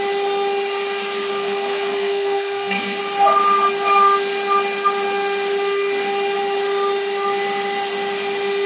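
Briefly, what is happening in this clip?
Water-cooled CNC stone router carving artificial stone: the spindle runs with a steady pitched whine while the cutter grinds through the slab, with a few brief louder spikes as the bit bites harder.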